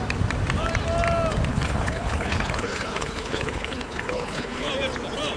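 Players and onlookers calling out across an open football pitch, short distant shouts heard over a steady low rumble, with a few sharp knocks.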